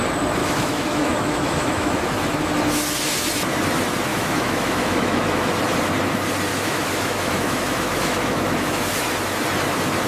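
Paper machine running with a steady hum, giving way about three seconds in to a steady rushing of water pouring off a wire-mesh screen into a steel trough as the pulp drains.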